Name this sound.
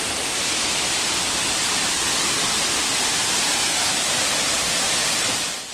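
waterfall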